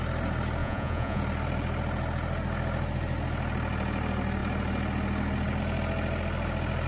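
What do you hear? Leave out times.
Kioti compact tractor's diesel engine running steadily as the hydrostatic-drive tractor travels along at working throttle.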